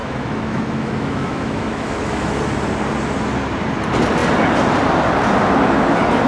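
City street traffic noise: a steady hum of passing vehicles, which grows louder about four seconds in.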